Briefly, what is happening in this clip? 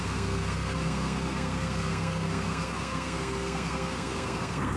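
A crowd of broiler chickens clucking, with a few short high peeps, over a steady low hum. The sound shifts abruptly several times as the clips change.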